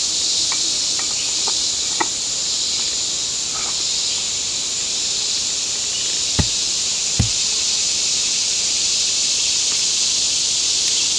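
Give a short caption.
Steady high-pitched insect chorus in summer woods.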